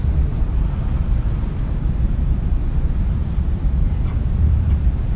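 Steady low rumble and hiss of lecture-hall room noise with no one speaking, and two faint ticks near the end.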